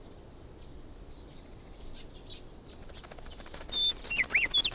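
Small birds chirping in short high calls that bend up and down, coming in about four seconds in. Under them is a fast, faint clicking that starts about three seconds in.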